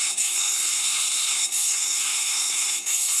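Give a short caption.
Electric bench grinder's abrasive wheel grinding the steel teeth of a sawmill bandsaw blade to sharpen it.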